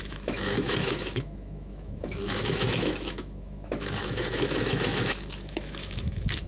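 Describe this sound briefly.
Vintage sewing machine stitching on a lengthened stitch through several layers of vinyl, felt and fabric, in a series of short runs with brief pauses between.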